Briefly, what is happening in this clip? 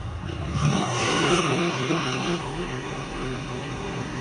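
Bajaj Boxer's single-cylinder four-stroke engine running steadily.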